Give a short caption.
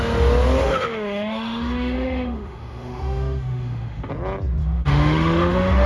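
A sports car engine revving hard, its pitch rising and falling several times as the car slides around on wet pavement.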